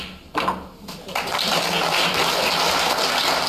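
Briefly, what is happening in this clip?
Snooker balls clicking.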